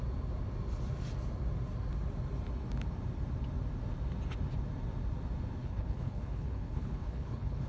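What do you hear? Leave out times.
Steady low rumble of idling road traffic heard from inside a stopped car, with a few faint clicks.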